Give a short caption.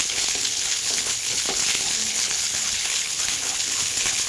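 Ginger-garlic paste and green chilli paste sizzling in hot oil in a non-stick pan as a wooden spatula stirs them: a steady frying hiss.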